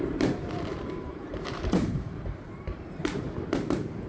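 Aerial firework shells bursting with sharp, echoing bangs: single bangs about half a second and two seconds in, then four in quick succession over the last second and a half.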